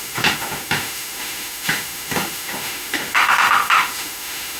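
Cooking utensils, a spatula and chopsticks, scraping and tapping against frying pans while fried rice is stirred: scattered clicks, then a quick run of clattering about three and a half seconds in.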